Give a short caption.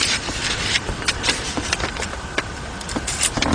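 Paper pages of a book or magazine being handled and turned: scattered light rustles and taps.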